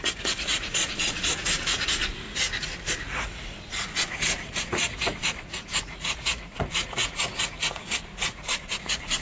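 Hand trigger sprayer squeezed over and over, each pull giving a short hiss of spray, about three to four spritzes a second. It is misting a shampoo-and-water cleaning solution onto a car's door panel, and the spraying stops just before the end.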